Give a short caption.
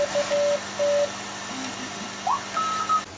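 Morse code tone from a radio receiver: a steady tone keyed on and off in dots and dashes.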